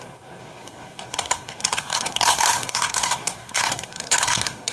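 Plastic face-turning octahedron puzzle being twisted by hand: clusters of quick clicks as its layers turn, starting about a second in.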